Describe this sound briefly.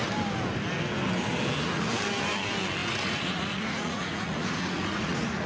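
250cc-class motocross bike engines racing on a dirt track, revving up and down as the bikes go through the turns.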